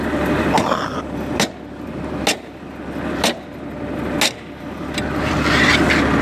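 Five sharp knocks about a second apart as caked soil is struck off a tractor plough's steel mouldboard with a hand tool, over the steady running of the idling tractor engine. The knocking stops about halfway through, leaving the engine running alone.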